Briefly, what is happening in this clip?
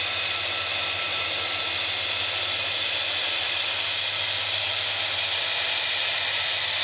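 Boeing 747-400 freighter's jet engines on the runway, a steady loud high-pitched whine.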